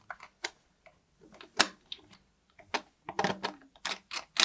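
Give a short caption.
3D-printed PLA gearbox parts being handled and fitted together by hand: scattered plastic clicks and knocks.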